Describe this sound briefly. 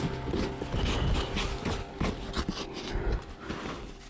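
Wet, heavy snow being scraped and brushed by hand off a fabric motorcycle cover, with uneven crunches and scuffs and the cover rustling.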